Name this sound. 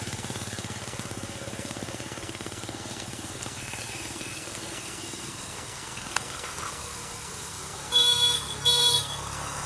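motorcycle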